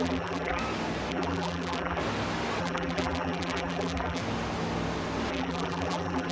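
Steady rush of water and spray along a wooden motor yacht's hull as she runs through choppy water. Under it is the even drone of her twin Chrysler V8 marine engines.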